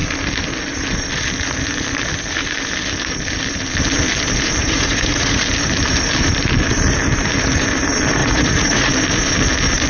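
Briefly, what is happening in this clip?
Gotway MSuper3 electric unicycle rolling along a gravel path: tyre crackling over gravel with wind rumbling on the microphone, and a thin steady high whine.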